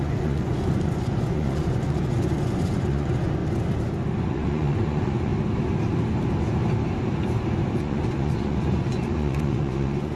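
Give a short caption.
Steady low rumble of a Boeing 787-8 cabin in flight: the constant engine and airflow noise of an airliner at cruise.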